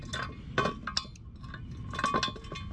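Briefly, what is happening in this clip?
Repeated metallic clinking and clanking, sharp knocks with a short ring, from a steel jack stand and its attached chain being handled and set under the car.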